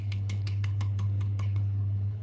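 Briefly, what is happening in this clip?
Tomato puree sizzling in hot oil in a nonstick frying pan as a metal slotted spatula stirs it.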